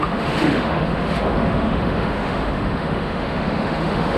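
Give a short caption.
Sea waves breaking and washing up on a beach.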